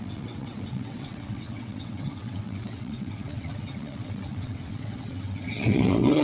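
Car engine idling with a steady low rumble. About five and a half seconds in, a brief louder engine rev rises and falls.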